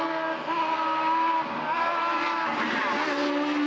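Racing sports prototype's engine at high revs, holding a steady pitch with three short breaks for quick gear changes as it accelerates away.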